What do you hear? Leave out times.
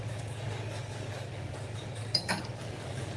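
Metal lathe running.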